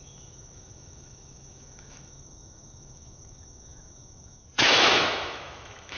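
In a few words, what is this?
gunshot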